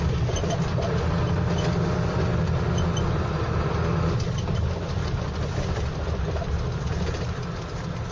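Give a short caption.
1996 Ford F-250's 7.3-litre Power Stroke turbo diesel V8 running as the truck is driven slowly, heard from inside the cab.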